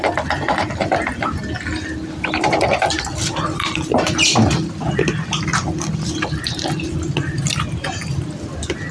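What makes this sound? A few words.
rooster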